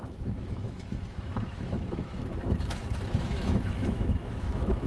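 Steady low rumble of riding a bike along a street, road and wind noise on the microphone, with a faint click about three seconds in.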